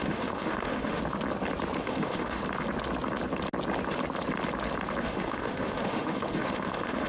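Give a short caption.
Fresh anchovies in a red gochujang broth boiling over medium heat under a glass pot lid: a steady, dense bubbling and popping.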